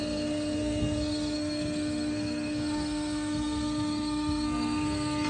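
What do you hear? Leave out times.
MultiCam APEX3R CNC router running with its spindle giving a steady whining hum, over a rush of noise from the dust collection as the bit cuts plastic sheet.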